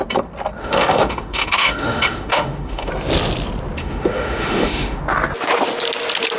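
Small metal screws and washers clicking and clinking while being handled and started by hand, with a few brief scuffing rubs between the knocks.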